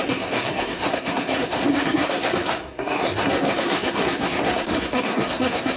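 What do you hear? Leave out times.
Something being grated on a metal box grater in repeated rasping strokes, with a pestle grinding spices in a mortar alongside.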